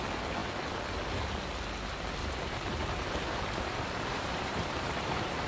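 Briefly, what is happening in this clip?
Heavy rain pouring onto a flooded street, a steady hiss of drops striking standing water.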